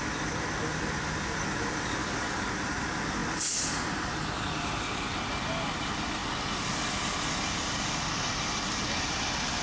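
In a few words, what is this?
fire engine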